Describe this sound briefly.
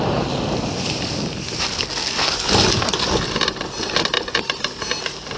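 Wind rushing over a hang glider's mounted camera microphone in flight, a steady roar of air noise.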